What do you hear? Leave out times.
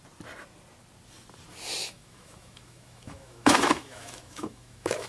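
Packaging rustling and crinkling as items are handled in an open cardboard box, in a few bursts.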